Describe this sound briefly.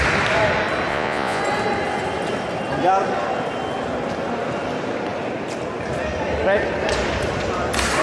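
Voices shouting and calling in a large echoing hall during a sabre fencing bout.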